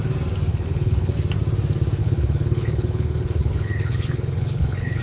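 A steady low rumble, like a motor running nearby, under a constant high hiss, with two short high chirps near the end.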